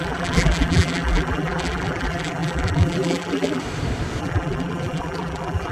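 Class 156 diesel multiple unit pulling away over pointwork: a low rumble of its underfloor diesel engines and wheels, with irregular low clunks as the wheels cross the points.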